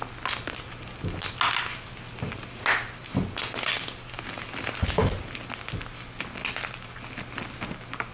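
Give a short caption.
Hands crushing and crumbling blue chalk blocks and powder: irregular crisp snaps and crunches as pieces break, mixed with softer gritty squeezing of the powder.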